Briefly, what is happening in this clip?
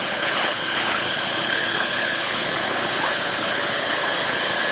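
Multiple tie tamper (railway track tamping machine) running in place: a loud, steady mechanical din with a high whine that drifts slightly in pitch.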